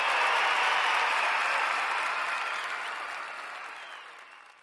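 Applause, swelling in at the start and fading away gradually over the last few seconds.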